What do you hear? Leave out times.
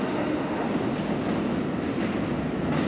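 Pullman Standard R46 subway train accelerating out of a tunnel station.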